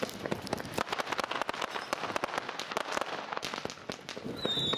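Fireworks: many rapid crackling pops from crackling stars bursting overhead. Near the end a high whistle starts and holds, sinking slightly in pitch.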